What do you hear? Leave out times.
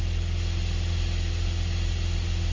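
Piper PA-28-161 Warrior's Lycoming O-320 four-cylinder engine and propeller droning steadily in flight, heard inside the cabin.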